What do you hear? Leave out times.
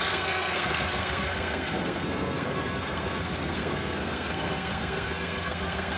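Engine of a small wooden river ferry boat running steadily while the boat is under way.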